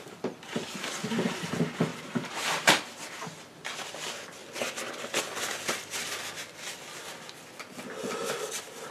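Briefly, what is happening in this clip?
Palette knife working oil paint: irregular soft scrapes and small clicks and taps against the painting surface and palette.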